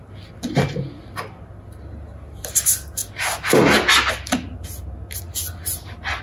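Hands patting down soft scone dough on a silicone mat and pressing a round cutter through it: a few soft pats and rubs, the loudest a thump about three and a half seconds in.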